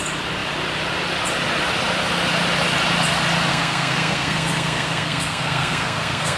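A motor vehicle passing at a distance: a steady engine hum and road noise that swell to a peak about halfway through and then ease off. A faint high tick repeats about once a second throughout.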